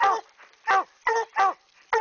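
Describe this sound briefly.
Hunting hounds barking treed at a raccoon up a tree.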